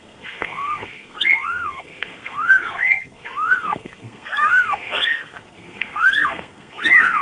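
Newborn kittens mewing: a steady run of short, high squeaky mews, each rising and falling in pitch, coming more than once a second, at times two overlapping.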